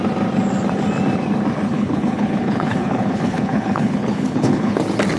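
Boat motor running steadily, a low drone with a faint held tone above it. A few faint ticks come through, and there is a sharper knock near the end.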